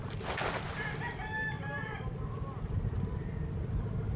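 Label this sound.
animal call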